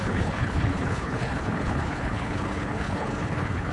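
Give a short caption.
Steady road noise and engine hum of a car driving, an even rumble with no breaks.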